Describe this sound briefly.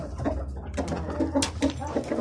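Several desi aseel chickens, hens and roosters, clucking and calling on and off, with a few short sharp clicks between the calls.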